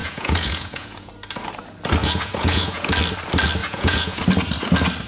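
Freshly assembled pitbike's small single-cylinder engine running on the stand in short bursts, about two a second, with a brief lull about one and a half seconds in. This is its first test run after assembly and fuelling.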